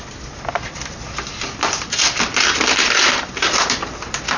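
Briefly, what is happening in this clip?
Paper envelope being torn open and the paper inside handled.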